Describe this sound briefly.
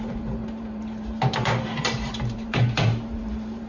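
Browned chicken and sliced sausage being scraped off a cutting board into a pot of tomato sauce: a few light knocks of a utensil against the board and pan.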